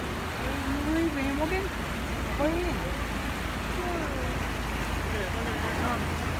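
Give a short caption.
Steady rush of water from a fountain jet splashing onto rock and into a pool, with scattered voices of people around.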